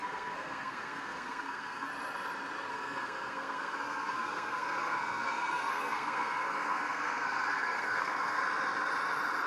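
O gauge model diesel railcar running along the layout, a steady whine of several even tones that grows gradually louder as it approaches.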